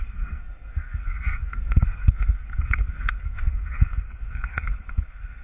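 Mountain bike rattling along a rough trail, with frequent sharp knocks and clatter from the bike over bumps. Wind rumbles on the microphone throughout.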